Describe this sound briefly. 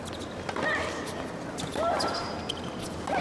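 Tennis ball struck back and forth with rackets in a baseline rally.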